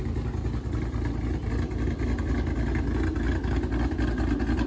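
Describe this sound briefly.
Ford Shelby GT500's supercharged V8 idling with a deep, choppy rumble through Corsa Xtreme exhaust tips, the engine fitted with aftermarket cams.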